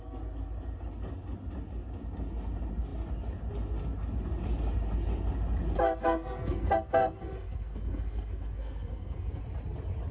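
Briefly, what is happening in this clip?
Union Pacific freight locomotive's multi-note air horn sounding for a road grade crossing.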